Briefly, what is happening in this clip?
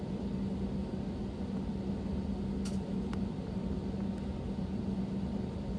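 Airbus A320neo engines running at idle, heard inside the passenger cabin as a steady low hum.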